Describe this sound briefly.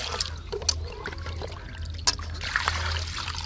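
Water pouring into a metal kadai onto cut pieces of spiny eel (bami fish) as they are rinsed by hand, splashing and trickling in two pours, with a few sharp knocks as the pieces are handled in the pan.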